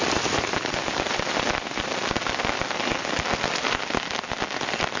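Hail and heavy rain pelting wet mud and puddles: a dense, steady hiss full of small, sharp taps from the hailstones.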